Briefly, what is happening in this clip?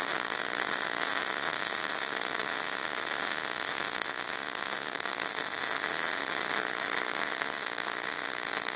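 MIG (gas metal arc) welding arc crackling steadily as a bead is run on steel plate at a deliberately too slow travel speed.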